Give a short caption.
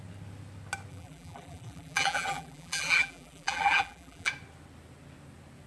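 A metal utensil clinking and scraping against a frying pan and a ceramic plate as shrimp pasta sauce is scraped out of the pan onto spaghetti.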